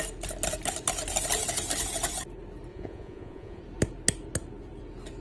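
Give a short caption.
Wire whisk beating a runny egg-and-yogurt pie filling in a glass bowl: rapid clicking and scraping of the wires against the glass with a wet slosh, in a few bouts with single taps between them.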